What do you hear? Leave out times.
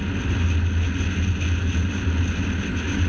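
Car driving steadily at speed on an open road: a constant low rumble of engine, tyre and wind noise, with no sudden sounds.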